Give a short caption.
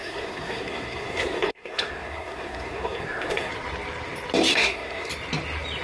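Metal spoon clinking and scraping against an aluminium pressure cooker as marinated chicken pieces are added to the masala. There are a few sharp clinks.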